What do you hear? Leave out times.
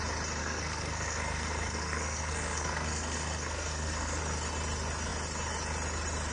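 Truck-mounted borewell drilling rig running while drilling: a loud, steady low engine and compressor drone with the rush of air blasting rock dust out of the borehole.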